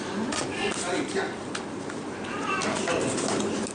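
Close handling noises: a run of sharp clicks and taps as a nail polish bottle and a stamping plate are picked up and handled. The loudest click comes right at the start.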